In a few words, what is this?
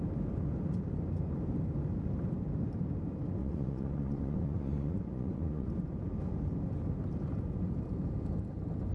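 jet airliner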